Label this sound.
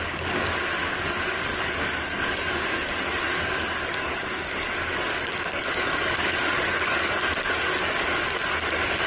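wind noise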